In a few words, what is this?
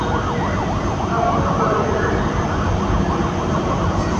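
siren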